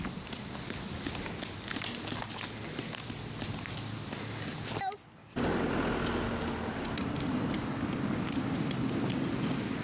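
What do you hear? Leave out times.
Outdoor walking sounds: footsteps with scattered small clicks and ticks along a sidewalk.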